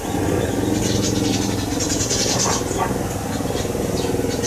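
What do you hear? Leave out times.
Newborn kittens nursing and shuffling against their mother.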